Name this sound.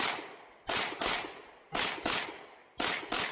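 pistol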